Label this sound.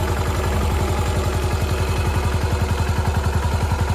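motorcycle engine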